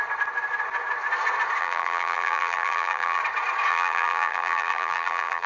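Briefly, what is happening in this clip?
Recorded Alco S1 diesel switcher engine idling, played by an ESU LokSound sound decoder through the model locomotive's tiny speaker, thin with no deep bass.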